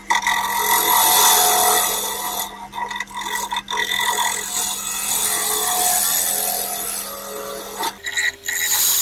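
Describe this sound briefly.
A half-inch bowl gouge cutting into spinning ash on a wood lathe: a hissing, scraping cut in passes broken by short pauses, over the lathe's steady motor hum.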